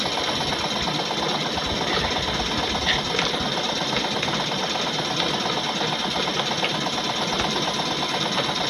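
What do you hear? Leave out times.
Jensen Model 50 toy steam engine running steadily, with a fast, even beat of strokes and small mechanical clatter, its flywheel driving the dynamo that lights the bulb.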